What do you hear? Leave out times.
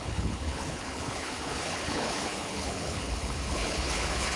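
WashTec SoftCare Bravo rollover car wash running, with a steady rush of water spray hissing onto the car.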